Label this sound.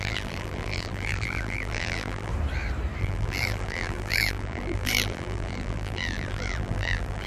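bird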